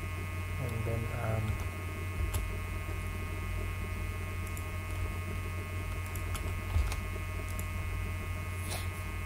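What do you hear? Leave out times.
Steady electrical mains hum with a constant whine of several high tones from the recording chain, and a few faint clicks scattered through it.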